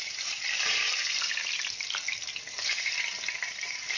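Hot frying oil sizzling steadily in a large metal pan as a metal ladle stirs through it and scoops some of the oil out.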